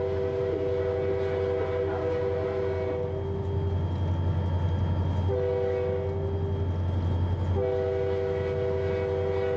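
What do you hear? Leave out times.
EMD SD40-2 locomotive horn heard from the cab.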